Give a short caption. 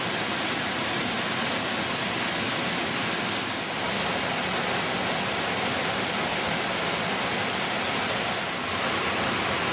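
Waterfall and cascading river water rushing.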